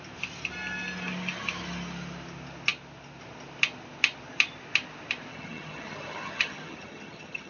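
Sharp metallic clicks of a spanner on the nuts and gears of a Royal Enfield Classic 350's open timing-gear case, about a dozen irregular clicks, with a quick run of five near the middle.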